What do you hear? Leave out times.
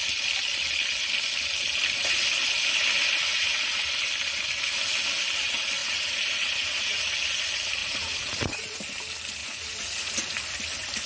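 Pieces of silver carp sizzling steadily in hot oil in a steel wok.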